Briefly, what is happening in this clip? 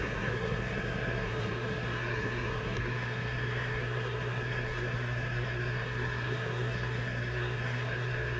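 Tractor engine and mounted grass mower running steadily, heard inside the tractor cab.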